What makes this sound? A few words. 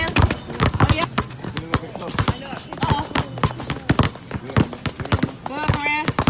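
basketball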